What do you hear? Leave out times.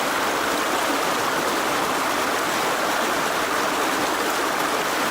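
A gentle stream of running water, flowing with a steady, even rush that does not change.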